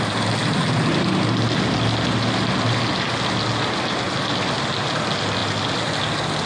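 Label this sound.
motor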